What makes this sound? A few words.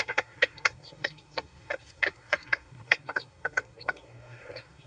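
chicks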